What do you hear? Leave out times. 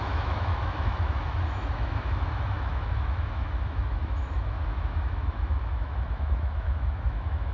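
United Airlines jet airliner on its landing roll.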